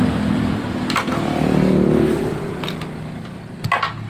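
A motor vehicle's engine passing by, swelling to its loudest about two seconds in and then fading away. A few sharp clicks are heard along the way.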